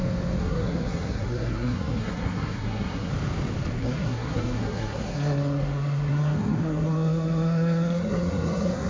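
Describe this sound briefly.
Kawasaki Z650's parallel-twin engine running on the move, its note rising and falling with the throttle over a steady rush of wind noise.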